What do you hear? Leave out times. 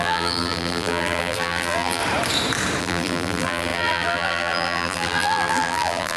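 Basketball game on a hardwood gym floor: the ball bouncing, sneakers squeaking in short high chirps, and players and onlookers calling out, all echoing in the hall.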